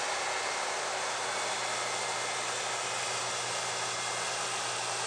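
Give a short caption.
Corded circular saw starting abruptly and running steadily through one long rip cut in a sheet of 3/4-inch birch plywood.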